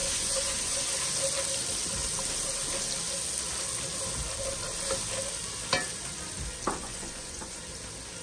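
Garlic, cumin, fenugreek and mustard seeds sizzling in hot oil in a pan as a tempering for kadhi, a steady hiss that eases slightly. Two short sharp clicks come about five and a half seconds in and a second later.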